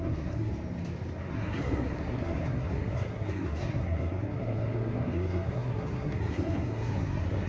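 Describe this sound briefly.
Cabin noise of an Irisbus Citelis 12 city bus under way: steady engine and road rumble with rattles from the interior.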